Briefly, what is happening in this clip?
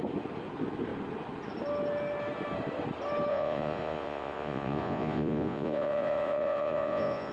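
A diesel-hauled passenger train's coaches running close by.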